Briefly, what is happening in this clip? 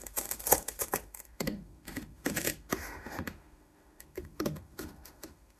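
Scissors snipping through masking tape and wood veneer, with crackly crinkling and tearing of the tape and many small sharp clicks.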